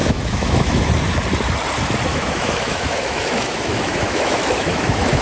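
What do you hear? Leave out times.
River water rushing steadily over a low rock ledge and through a shallow rapid.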